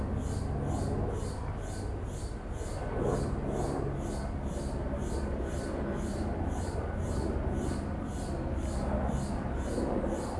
Pina, Recife - PE, República Federativa do Brasil - Pina Mangrove 01
H4n. Project Mangroves Sound